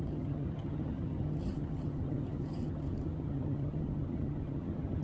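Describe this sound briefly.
Volkswagen car engine idling steadily, heard inside the cabin as a low, even hum.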